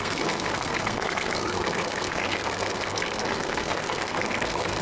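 Ghee chicken gravy simmering in a kadai: steady bubbling with many small pops and splutters.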